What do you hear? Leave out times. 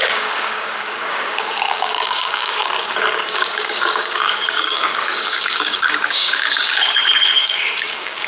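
Hot coffee poured from a camp pot into a stainless steel mug: a faint trickle and splash of liquid.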